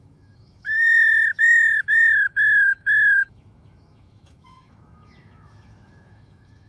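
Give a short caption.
Black-throated laughingthrush calling.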